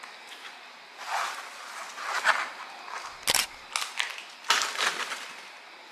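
Plastic-wrapped food packages and a canvas tote bag rustling as the packages are handled and packed into the bag, in several short bursts, with one sharp knock a little past halfway, the loudest sound.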